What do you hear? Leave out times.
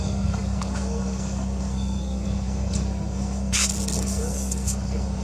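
A steady low engine hum, as from a motor idling nearby, with faint voices in the background.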